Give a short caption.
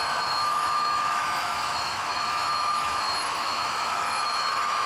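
HO scale model train running on the layout.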